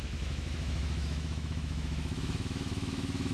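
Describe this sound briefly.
KRY 200 dirt bike's engine idling steadily while the bike is walked along.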